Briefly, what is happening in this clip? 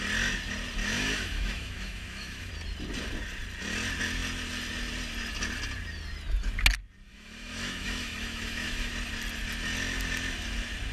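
Can-Am Renegade XMR 1000 ATV's V-twin engine running under way, its pitch rising and falling again and again as the throttle is worked.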